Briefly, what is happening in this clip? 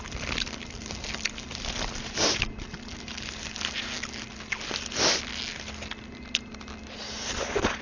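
Foil burger wrapper crinkling as it is peeled open, with biting and chewing of the burger close to the microphone: scattered sharp clicks and several short rustling bursts. A faint steady low hum runs underneath.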